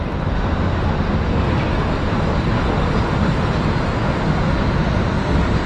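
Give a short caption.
Wuppertal Schwebebahn suspended railway car running: a steady rushing noise that slowly grows a little louder.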